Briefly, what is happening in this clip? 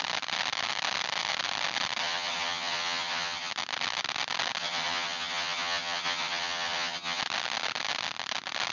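An "Amazing" fan-shaped consumer fireworks cake firing low fountains of sparks: a continuous hiss thick with crackling.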